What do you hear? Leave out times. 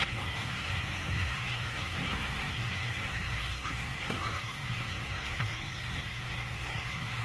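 Beef bulgogi and bean sprouts sizzling hard in a hot non-stick wok while being stir-fried with wooden chopsticks.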